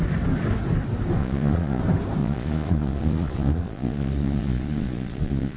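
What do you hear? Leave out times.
Thunderstorm.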